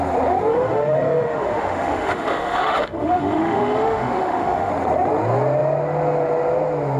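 Lada Niva's four-cylinder engine revved up and down several times, the longest surge near the end, as the car churns in deep mud and water, stuck and trying to pull free. A short sharp noise comes about three seconds in.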